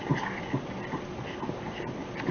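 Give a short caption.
A metal spoon stirring dressing in a small glass bowl: faint, quick, irregular ticks and scrapes of the spoon against the glass.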